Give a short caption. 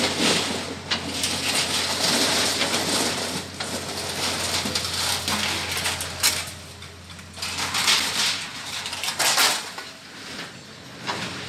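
Scrap iron clattering and crashing in repeated bursts as an excavator's lifting magnet grabs it from a pile and drops it into a steel roll-off bin. Underneath, the excavator's engine runs with a steady low hum.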